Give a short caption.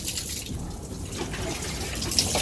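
Water running and splashing, as when a car is being washed with a hose, with short hissy surges now and then over a steady low rumble.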